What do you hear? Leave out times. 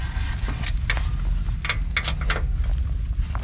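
Steady patter of rain with wind rumbling on the microphone. A few irregular sharp clicks and knocks come from tools working the bottom bolt of the front shock absorber.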